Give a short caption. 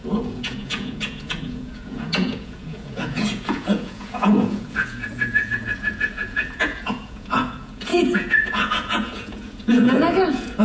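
Film dialogue played over cinema speakers: quiet, broken-up voices.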